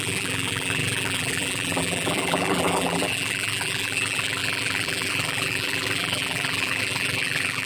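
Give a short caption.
Small outrigger boat's motor running steadily while the boat is underway.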